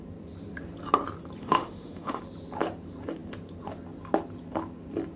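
Close-miked crunching of pieces of wet black slate: a run of sharp crisp cracks about twice a second, starting about half a second in.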